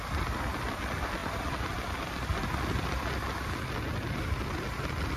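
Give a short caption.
Yamaha R15 V4 motorcycle's 155 cc single-cylinder engine running at a steady cruise, mixed with steady wind and road noise from riding.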